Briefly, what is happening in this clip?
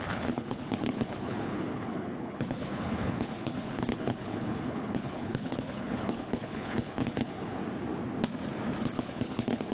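Aerial firework shells bursting in a continuous barrage.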